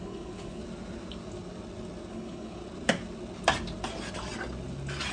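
A metal spoon stirs thick spinach sauce in a stainless steel pot. About two and a half seconds in, the spoon gives two sharp clinks against the pot, followed by lighter scraping and ticks.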